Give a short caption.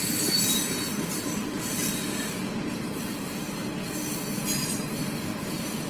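Freight train of autorack cars rolling past, heard from inside a car: a steady rumble of wheels on rail.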